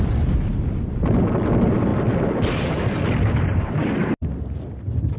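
Battle sound of artillery explosions, a dense continuous rumbling that cuts out for an instant twice, with a few sharp cracks in the last couple of seconds.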